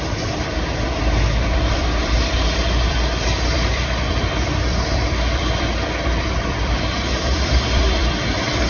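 Steady, loud low rumble with a broad hiss from jet aircraft at an airport apron, unbroken and without distinct events.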